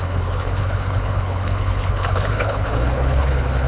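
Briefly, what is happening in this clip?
Forestry tractor's diesel engine running steadily.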